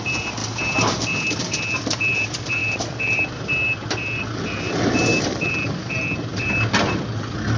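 Truck reversing alarm beeping about twice a second over a low, steady engine hum; the beeps stop about a second before the end, followed by a sharp knock.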